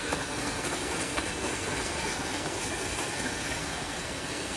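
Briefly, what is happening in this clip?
Freight cars of a long mixed freight train rolling past close by: a steady rumble of steel wheels on rail with clickety-clack over the rail joints.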